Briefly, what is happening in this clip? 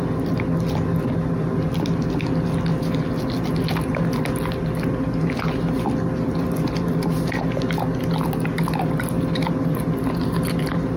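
Shepherd-mix dog gnawing and chewing an "everlasting" chew treat: irregular crunches and teeth clicks throughout, over a steady low hum.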